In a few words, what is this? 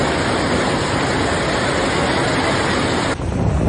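rain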